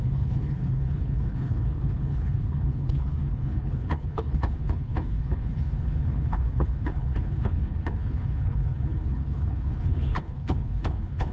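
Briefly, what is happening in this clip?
Meat cleaver chopping cooked meat on a chopping block: sharp knocks in quick runs of several strikes with short pauses between, over a steady low rumble.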